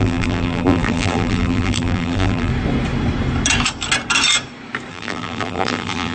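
Hand tools clinking against a Duramax diesel's rocker arms and adjusters during valve lash setting. A cluster of sharp metallic clicks and taps a little under three and a half seconds in is the loudest part, and a couple of lighter taps come about two seconds later. Under the clicks runs a steady low hum that drops away suddenly as the clicks come.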